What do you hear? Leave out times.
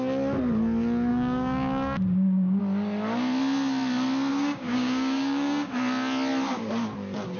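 BMW E30 M3 Group A rally cars' 2.3-litre S14 four-cylinder engines at high revs, in three cuts. First a car accelerating with gear changes.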